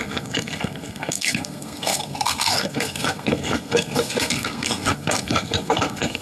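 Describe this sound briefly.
Close-miked chewing and eating mouth sounds: a dense, continuous stream of small clicks and crunches, with a few longer noisy swells.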